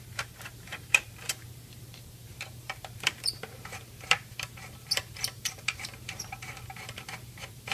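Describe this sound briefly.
Many light, irregular clicks and ticks of a small screwdriver working screws out of a BMW CD53 car radio's sheet-metal casing, with the unit being handled and turned, over a faint steady low hum.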